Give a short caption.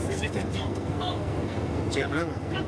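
Steady low drone of engine and road noise inside a moving coach at highway speed.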